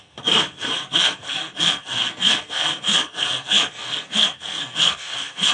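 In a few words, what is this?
handsaw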